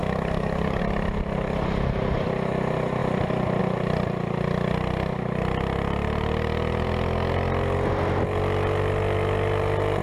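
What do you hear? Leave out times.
Honda GX200 single-cylinder four-stroke engine of a go-kart running hard under way, its pitch climbing and dropping several times as the throttle is opened and eased.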